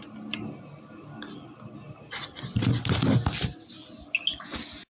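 Field sound of tsunami floodwater rushing through with debris: a low wash with scattered knocks, a louder surge of noise and knocking about two and a half seconds in, and a short high chirp near the end, then the sound cuts off suddenly.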